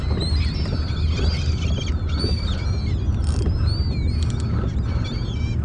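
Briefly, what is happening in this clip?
Many birds calling at once, short high chirping calls overlapping throughout, over a steady low rumble.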